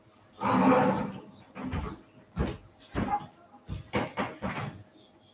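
A short loud burst of noise about half a second in, then a run of sharp knocks and bumps of the camera device being handled up close.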